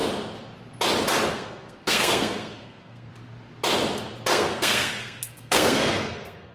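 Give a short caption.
Gunshots echoing through an indoor shooting range.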